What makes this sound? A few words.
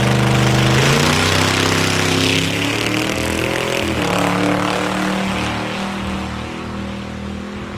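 dragster engine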